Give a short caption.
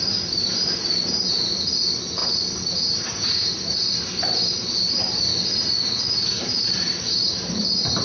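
Crickets chirping in an even, pulsing rhythm, over a faint low background rumble.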